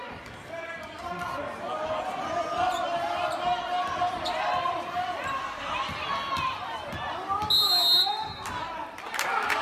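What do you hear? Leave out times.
Gymnasium crowd talking and calling out, with a basketball bouncing on the hardwood court.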